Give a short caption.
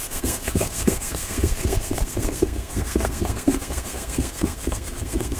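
A cloth rubbed back and forth in short strokes over a turntable's top plate, scrubbing off sticky residue left by a perished drive belt.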